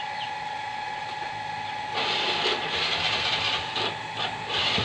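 Small motorcycle engine starting about two seconds in and running, with a loud broken hiss over its low hum.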